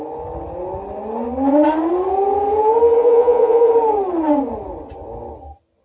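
Hoverboard hub motors running on custom firmware under ADC input control. They make a whine that rises in pitch as the wheels speed up, holds for about a second, then falls as they slow and stops shortly before the end, with a low rumble beneath.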